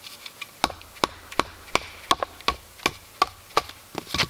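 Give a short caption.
A knife batoned down through a short log piece with a green wooden baton.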